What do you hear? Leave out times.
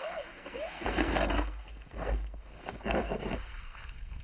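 Ice auger drilling through lake ice.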